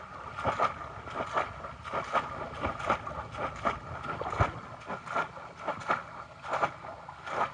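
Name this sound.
splashing water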